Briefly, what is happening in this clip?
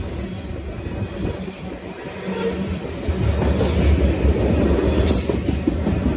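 Freight train passing close by.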